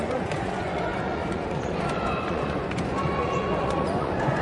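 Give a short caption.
Basketball being dribbled and bounced on a hardwood court, amid the shouting voices of players and spectators in a large gym.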